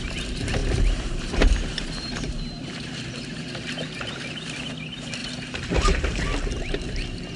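Sounds on a bass boat while a hooked bass is played on a bent rod: a steady low hum with faint ticks and a few dull thumps, the loudest starting about five and a half seconds in.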